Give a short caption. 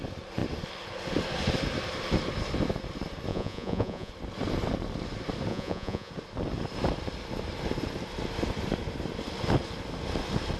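Large four-wheel-drive tractor's diesel engine running steadily under load while it pulls a 13-shank Landoll 2211 disc chisel through corn stalks.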